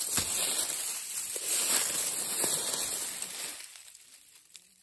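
Dry grass, dead leaves and twigs rustling and crackling as something pushes through them, with scattered sharp snaps. It fades out about four seconds in.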